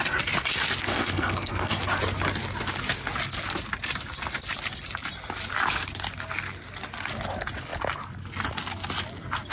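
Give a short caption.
Footsteps of a person and a booted dog scuffing and crunching over loose desert gravel, irregular and uneven, with light metallic jingling from the dog's leash and harness hardware.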